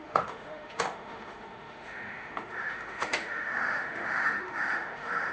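Cardboard packaging being handled and opened, with sharp clicks about half a second and half a second in and another in the middle. Crows are cawing in the background through the second half.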